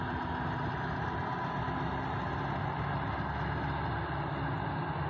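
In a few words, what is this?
diesel locomotive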